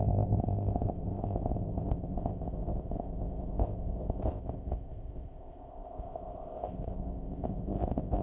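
Airflow buffeting the microphone of a camera on a paraglider in flight: a loud, fluctuating rush of wind noise that eases briefly a little past halfway, with a few faint ticks.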